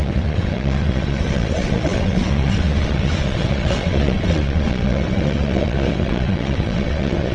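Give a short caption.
Covered hopper cars of a Union Pacific freight train rolling steadily past, their steel wheels running on the rails in an even, unbroken noise.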